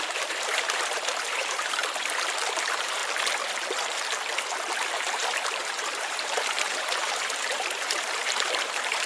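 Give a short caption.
Aquarium water trickling steadily, a continuous splashing flow with a fine crackle of small drips and bubbles.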